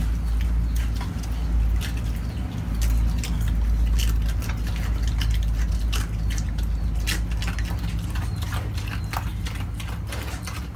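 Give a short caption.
A pig eating green plant stems, chewing and crunching with many short, sharp crunches.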